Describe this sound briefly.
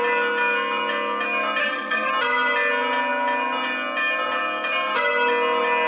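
A ring of four hand-rung church bells pealing in continuous overlapping strikes.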